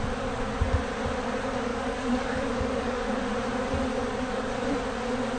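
Steady, dense buzzing of hundreds of honeybees flying close around, feeding on honeycomb scraps.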